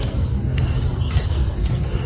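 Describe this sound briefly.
Footsteps on a dirt woodland trail over a steady low rumble, with birds chirping now and then.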